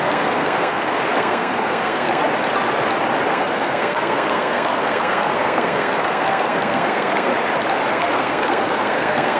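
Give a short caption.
Steady rushing water with scattered faint drip-like ticks.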